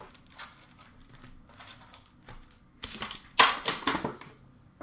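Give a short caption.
Trading-card pack wrappers being torn open and crinkled by hand, in irregular bursts of tearing and crumpling.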